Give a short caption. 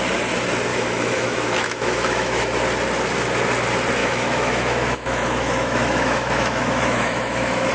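Baroness LM320AF ride-on front-deck mower running steadily while cutting tall grass.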